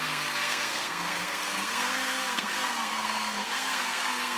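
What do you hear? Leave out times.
Countertop blender running at its fastest speed, churning soapy water and a sponge with a scouring pad.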